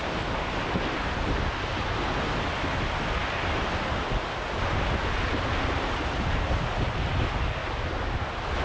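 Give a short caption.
Wind buffeting a boat-mounted microphone over the rush of water along the hulls of a Dragonfly 25 trimaran under sail; a steady, heavy rumble of wind and water.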